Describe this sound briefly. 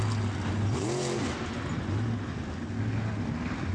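Lifted mud truck's engine revving hard in repeated surges.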